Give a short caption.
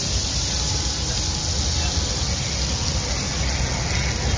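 Beaten egg sizzling on a large flat iron griddle (tawa): a hiss loudest just after the egg is poured, settling into a steady frying sizzle.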